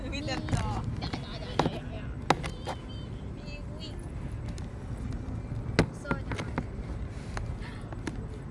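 Steady low rumble inside a moving car, with young girls' voices murmuring and giggling now and then. A few sharp knocks come through, the loudest about one and a half, two and a half and six seconds in.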